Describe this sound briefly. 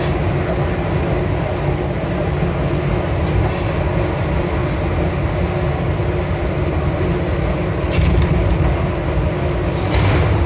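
SEPTA Broad Street Line subway car, a Kawasaki B-IV, standing at a station with its equipment humming steadily.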